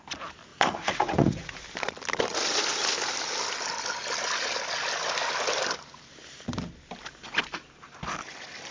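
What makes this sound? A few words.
water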